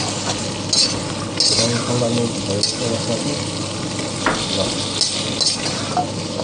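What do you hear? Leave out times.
Meat frying in a pan for a chilli stir-fry, sizzling steadily as it is stirred.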